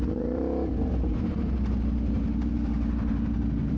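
Motorcycle engines running in slow-moving traffic, with one engine briefly revving up and back down about half a second in.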